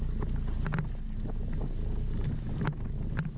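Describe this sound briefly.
Mercury outboard motor running steadily as the boat trolls, a constant low rumble mixed with wind on the microphone.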